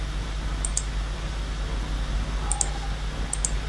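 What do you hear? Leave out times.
Computer mouse clicking now and then at irregular intervals, faint, over a steady low hum.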